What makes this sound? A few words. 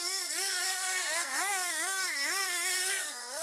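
RC nitro engine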